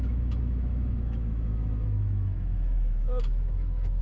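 Massey Ferguson 8470 tractor's six-cylinder diesel engine running steadily, heard from inside the cab while working in the field with a plough. About two and a half seconds in, its note drops slightly.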